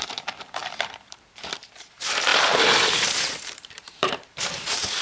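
Dry ice pellets rattling in a plastic tub and a plastic bag crinkling as they are handled. About two seconds in comes a loud rush lasting nearly two seconds as the tub is tipped and the pellets slide out, followed by a few sharp clicks.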